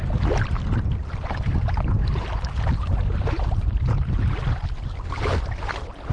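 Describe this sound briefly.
Water splashing and sloshing around a kayak, with many short, irregular splashes, under a heavy wind rumble on the microphone.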